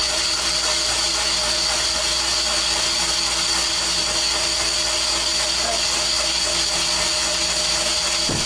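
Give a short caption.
Van Norman 777 boring bar running steadily, a machine whir with a constant high whine, as its spinning cutter takes a light cut of metal off the inside of an engine cylinder, boring it oversize.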